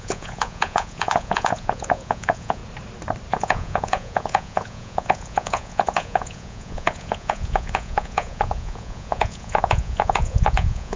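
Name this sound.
plastic bottle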